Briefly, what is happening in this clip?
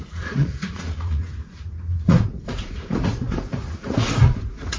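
Cardboard boxes knocking and rustling as they are rummaged through and lifted out of a large cardboard shipping box. The knocks are scattered.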